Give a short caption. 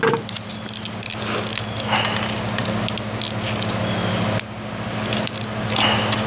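Rusty tongue-and-groove pliers gripping and twisting the plastic end of an Eco Aqualizer tube: scattered clicks, creaks and scrapes of metal jaws working on plastic.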